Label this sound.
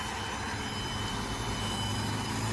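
fire truck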